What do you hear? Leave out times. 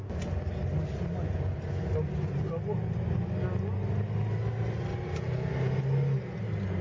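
Steady engine and road noise inside a VAZ-2120 Nadezhda minivan driving on asphalt on Forward Professional 139 mud-terrain tyres, with no marked hum from the tread.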